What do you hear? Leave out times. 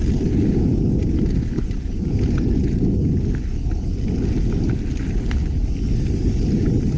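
Mountain bike riding down a dirt trail: a steady low rush of wind on the action camera's microphone and tyre rumble, with scattered small rattles and clicks.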